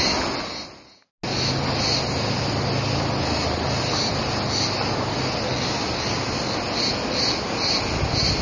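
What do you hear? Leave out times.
Cicadas chirring in summer pine trees: a high, steady buzz with a pulsing edge.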